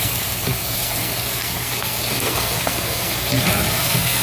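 Battered chicken pieces sizzling steadily in hot oil in a cast-iron wok, on their second fry to a deep golden brown.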